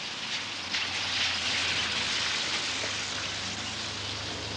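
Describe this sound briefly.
Ambulance driving past close by.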